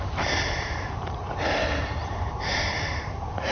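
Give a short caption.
A person breathing hard while walking.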